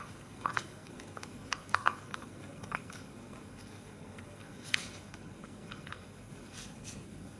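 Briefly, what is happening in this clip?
Small screwdriver working screws out of the underside of a plastic foot switch: a scatter of light, irregular clicks and ticks of metal on screw heads and plastic.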